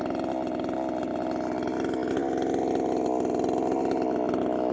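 Two-stroke chainsaw engine idling steadily, its pitch wavering only slightly.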